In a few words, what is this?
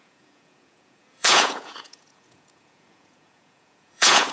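pistol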